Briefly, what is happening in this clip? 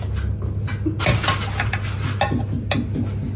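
A metal serving spoon clinks and scrapes against a ceramic plate and a glass roasting dish as roast potatoes and vegetables are spooned onto the plate. A few sharp separate clinks come first.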